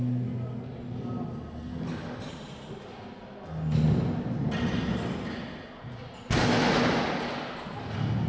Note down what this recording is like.
wed 06.08.2008, 17:00, after funeral feast in public hall, men moving chairs and tables back to the store